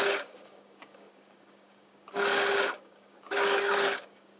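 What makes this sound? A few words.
sewing machine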